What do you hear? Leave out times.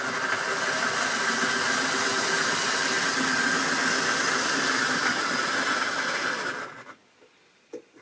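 Tri-ang OO-gauge model diesel shunter and its vans running on metal track, a continuous whirr of the electric motor with the wheels rattling over the rails.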